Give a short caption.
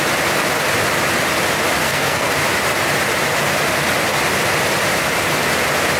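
Heavy, constant rain falling, an even steady hiss with no breaks.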